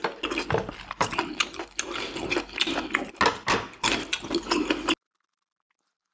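Close-miked eating sounds: chewing with many small, wet clicks and crackles from the mouth. About four and a half seconds in, the sound cuts off to dead silence.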